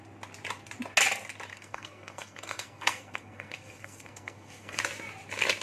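A plastic sachet cut open with scissors and crinkled as it is handled and emptied into a food processor jug. There is a sharp click about a second in, and denser rustling near the end.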